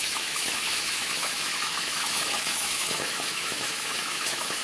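Pandan-leaf-wrapped chicken parcels frying in hot oil, a steady sizzle with crackle and a few sharp pops. The water left on the parcels from steaming makes the oil spit.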